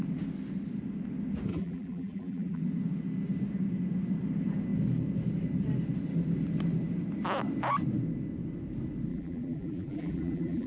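Passenger train running, heard from inside the carriage: a steady low rumble with a faint steady high whine. Two sharp knocks about half a second apart come roughly seven and a half seconds in.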